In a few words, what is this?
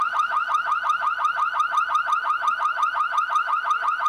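alarm sound effect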